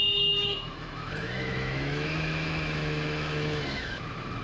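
A horn blaring, held until about half a second in, then a motorcycle engine accelerating: its pitch rises and holds for about two seconds before it drops away.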